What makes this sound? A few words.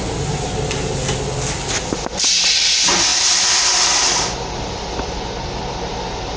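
toilet flush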